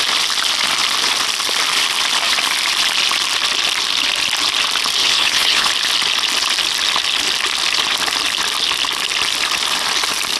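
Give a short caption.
Whole fish frying in hot oil in a clay pan.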